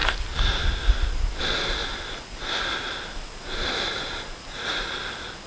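Backpacking water filter being hand-pumped in steady strokes, about one a second, six in all, each stroke a short hiss.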